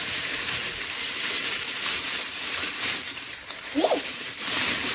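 Shiny metallic gift wrap crinkling and tearing as two presents are unwrapped by hand, a steady crackly rustle. A child's brief vocal sound cuts in about four seconds in.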